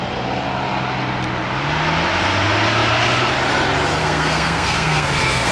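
ProCharger-supercharged car engine running hard under acceleration, with the supercharger's high whine over the exhaust. Its pitch climbs about one and a half seconds in, holds, then drops back near the end.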